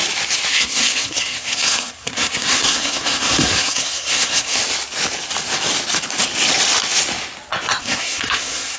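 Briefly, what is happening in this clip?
Paper towel rubbing and crinkling as a brass padlock and its key are wiped clean, with many small metallic clicks and clinks of the lock being handled.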